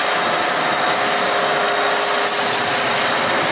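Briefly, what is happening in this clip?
Steady factory-floor machinery noise: a constant hiss with a faint, even whine running through it.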